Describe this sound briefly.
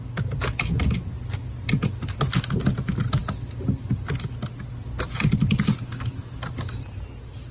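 Fingers typing on a computer keyboard: a quick, irregular run of key clicks.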